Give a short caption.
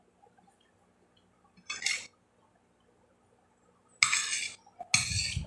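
Close-up eating sounds: a metal spoon clinking and scraping in a glass bowl and the mouth noises of chewing boiled chicken.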